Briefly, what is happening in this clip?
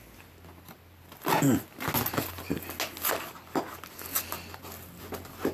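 A small cardboard shipping box being torn open by hand: intermittent short rips of cardboard and tape, with crinkling.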